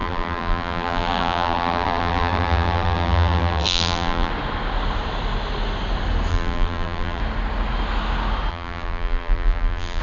Olof-Palme-Damm, Kiel, Deutschland - Traffic and road works
Traffic on and below a bridge, one lane below the bridge is closed because of road works, trucks delivering asphalt waiting for discharging.
Binaural recording, Zoom F4 recorder, Soundman OKM II Klassik microphone
Kiel, Germany, 4 September 2017, ~19:00